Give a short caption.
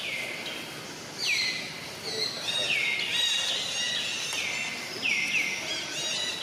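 Birds calling in the background.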